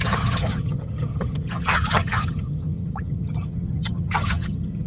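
A hand splashing and sloshing in shallow water, a few irregular splashes over a steady low hum.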